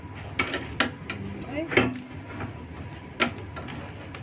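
A handful of sharp clicks and knocks at irregular intervals, about five in all, the loudest about two seconds in.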